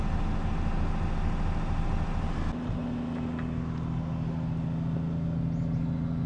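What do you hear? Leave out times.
1974 Plymouth Valiant engine idling steadily, just restarted after electrical repairs. Heard first from the open driver's door.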